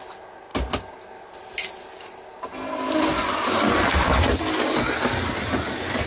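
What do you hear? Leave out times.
A slot car running past on the track, its small electric motor whirring and its pickup and tyres buzzing in the slot.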